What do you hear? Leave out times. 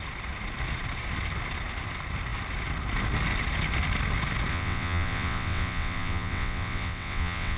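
Land yacht sailing across a dry lake bed.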